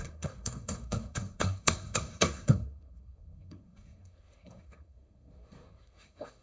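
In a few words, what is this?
glass pane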